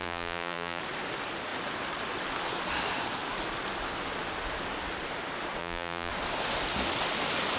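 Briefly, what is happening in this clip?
Mountain stream rushing and splashing over boulders, heard close up as a steady wash of water noise.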